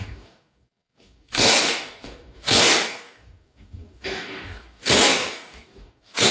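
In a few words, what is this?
nail gun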